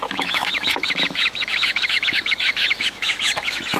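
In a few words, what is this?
grebe chick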